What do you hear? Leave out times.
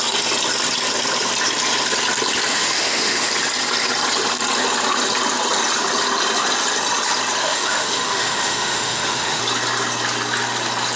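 Water from an aquarium hang-on-back filter spilling steadily back into the tank as a continuous splashing trickle.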